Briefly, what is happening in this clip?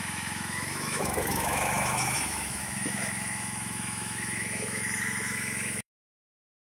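Small garden tractor engine running steadily while towing another garden tractor on a strap over gravel.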